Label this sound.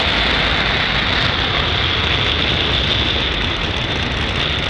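rocket engine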